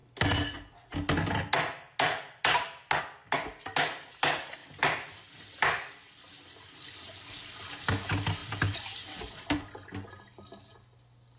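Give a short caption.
Water running from a kitchen tap into a stainless steel sink while things are knocked about in it. A run of about a dozen sharp clatters comes faster and faster.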